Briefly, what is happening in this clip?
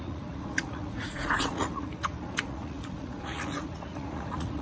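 Wet sucking and lip-smacking of a person eating ripe mango flesh straight off the skin.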